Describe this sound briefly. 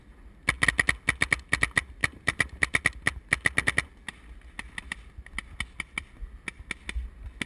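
Paintball markers firing: rapid bursts of shots with single shots scattered between.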